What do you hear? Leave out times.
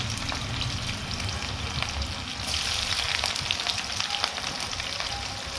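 Hot oil sizzling and crackling in a wok over a firewood stove.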